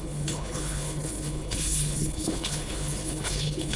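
A sheet of thin craft paper rustling and sliding on a wooden tabletop as hands fold and crease it, with a few soft clicks and a sharper tap near the end. A faint steady low hum runs underneath.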